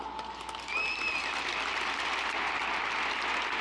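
Audience applauding, the clapping building about a second in and then holding steady.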